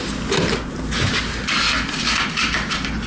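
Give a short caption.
Clicks, light knocks and rustles of a crossbow, its foam packing block and the cardboard box being handled during unpacking.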